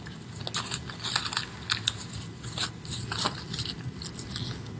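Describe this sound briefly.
Paper towel crinkling and rustling as a wet paintbrush is wiped and squeezed inside it, a quiet run of irregular soft crackles.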